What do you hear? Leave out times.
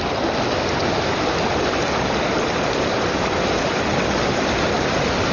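Steady rushing of a stream's current flowing past the bank.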